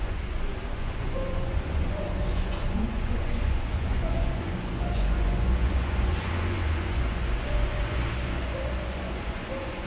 a quiet evening, sounds from the street, something is present. beethoven trio playing in the back.
Berlin, Deutschland, 17 July 2011